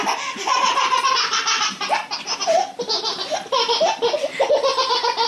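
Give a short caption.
A baby belly-laughing in a string of quick, high-pitched bursts, with short breaks between them.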